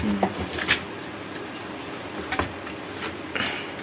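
A few light clicks and small knocks as a laptop motherboard with a VGA cable plugged into it is handled and set down on a silicone work mat.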